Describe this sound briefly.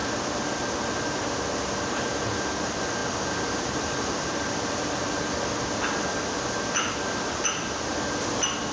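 Electric arc welding: a steady hiss as weld is built up on the worn shaft of a vibrating screen.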